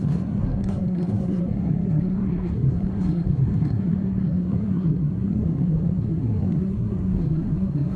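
Several drift cars idling together in a staging line, a steady low exhaust rumble.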